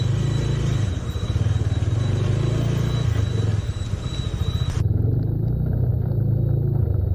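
Single-cylinder engine of a TVS Apache RTR 160 4V motorcycle running while under way, a loud, steady low rumble. The sound turns abruptly duller a little past halfway.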